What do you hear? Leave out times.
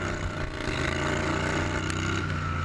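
A racing lawn tractor's 18 hp Briggs & Stratton Vanguard V-twin engine running hard, its pitch rising and falling several times as the throttle opens and eases through the turns. Clattering knocks from the chassis over the dirt run through it.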